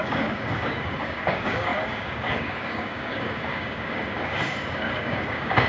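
Passenger trains running side by side, heard from the open door of a moving ICF coach: a steady rolling rumble with irregular wheel knocks over rail joints and points, the loudest about five and a half seconds in. A WAP-7 electric locomotive hauling an LHB express runs alongside on the next track.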